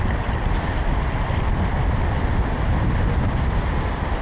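Wind buffeting the microphone in gusts, a deep rumble over the rush of river water.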